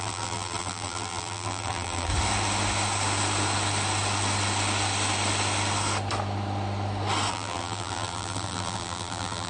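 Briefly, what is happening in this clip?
Hot air rework station blowing a steady hiss of hot air onto a small surface-mount IC to reflow the solder paste beneath it, over a constant low hum.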